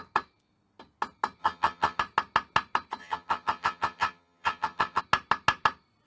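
Small ball-peen hammer tapping gasket material against the edges and bolt holes of a metal housing, marking out the gasket's outline and holes for cutting. The light, quick taps come about five half a second in three runs, with short pauses between them.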